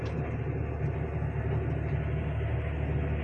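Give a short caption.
John Deere 6210R tractor's six-cylinder diesel engine running steadily under load, heard from inside the cab while the tractor pulls an 8 m roller. A few faint ticks are heard over it.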